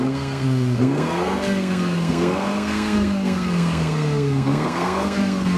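2015 MINI Cooper S's turbocharged 2-litre four-cylinder engine revving hard under acceleration. Its pitch climbs, drops back about half a second in and climbs again, eases down through the middle, and rises and falls once more near the end.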